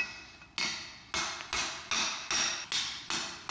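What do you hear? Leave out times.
Hand hammer forging red-hot 3/8-inch mild steel rod on a steel anvil.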